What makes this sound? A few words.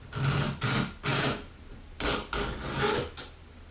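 chain file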